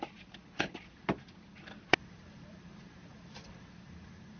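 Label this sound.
dough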